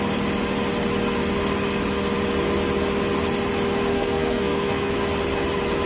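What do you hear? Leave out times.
MultiCam 5000 series CNC router spindle cutting 3/4-inch aluminum plate with a 1/2-inch spiral O-flute bit. It makes a steady machining whine of several even tones that holds without a break.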